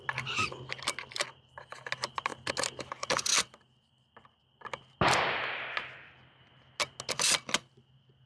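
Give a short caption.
Hatsan Bulltac semi-automatic shotgun being loaded and handled, with a run of sharp metallic clicks and clacks as shells go in and the action works.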